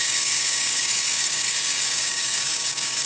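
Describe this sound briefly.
Fermentation airlock on a carboy of imperial stout, clogged with krausen foam, fizzing and crackling as CO2 forces through the foam: fermentation so vigorous that foam has filled the airlock and threatens to blow it off.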